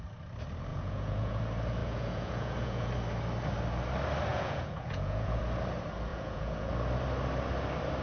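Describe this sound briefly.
JCB 3DX backhoe loader's diesel engine working under load as the front bucket pushes soil, its pitch rising and falling again and again as the throttle opens and eases.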